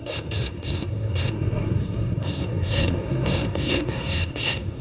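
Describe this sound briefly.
Aerosol can of RP7 penetrating oil squirted through its extension straw onto seized screws of a Makita angle grinder's housing, in about a dozen short hissing bursts, to loosen them.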